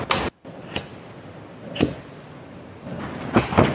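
A short noisy burst, then a series of sharp, irregularly spaced clicks or snaps, with two in quick succession near the end.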